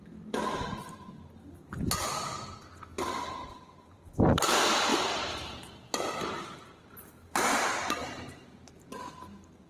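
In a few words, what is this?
badminton racket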